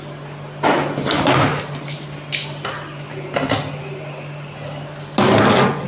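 Hard objects handled on a wooden workbench: a few light knocks and scrapes as a pine board and a steel locking C-clamp are moved about, then a loud metallic clatter near the end as the clamp is set down on the bench. A faint steady low hum runs underneath.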